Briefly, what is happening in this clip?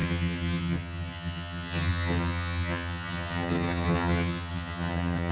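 Wind buffeting the microphone of the slingshot ride's onboard camera as the capsule swings and bounces.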